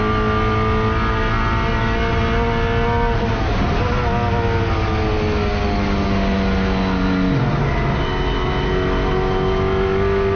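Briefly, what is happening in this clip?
Touring Car Masters Camaro's V8 engine heard from inside the race car's cabin at racing speed.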